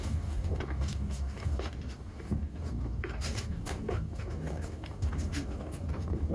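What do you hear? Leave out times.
Kitten suckling milk from a bottle nipple.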